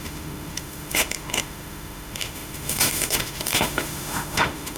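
Paper handling: orange sticky notes and dictionary pages rustling and crackling under the hands, heard as a scatter of sharp crackles and clicks. The loudest come a little past two and a half and three and a half seconds in.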